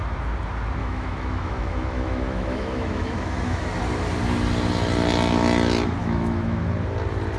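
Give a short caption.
A motor vehicle's engine running.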